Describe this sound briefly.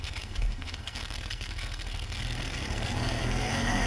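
Quad bike (ATV) engine running as a steady low rumble.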